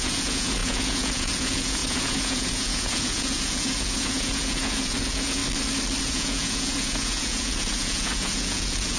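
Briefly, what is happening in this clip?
Onboard sound of a racing kart's Briggs & Stratton Animal four-stroke engine held at high revs.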